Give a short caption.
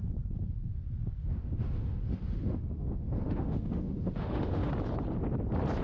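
Strong wind buffeting the microphone.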